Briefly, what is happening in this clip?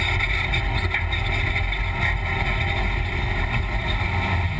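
Polaris RZR side-by-side's engine running hard under racing load, heard from inside the open cab, its pitch rising and falling with the throttle.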